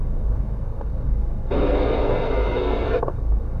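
Low, steady rumble of a car stopped in traffic, heard from inside the cabin. Near the middle a harsh, hiss-like noise starts abruptly, lasts about a second and a half, and cuts off suddenly.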